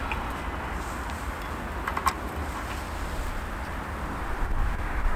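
Wind rumbling on the microphone, gusting louder about four and a half seconds in, with a single short click about two seconds in.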